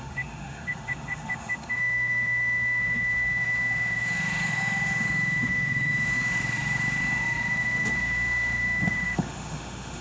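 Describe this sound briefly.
Maruti Suzuki Baleno's reverse parking sensor beeping.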